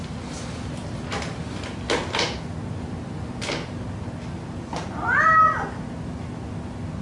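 Domestic cat meowing once, a single call that rises and falls in pitch about four and a half seconds in, after a few light clicks.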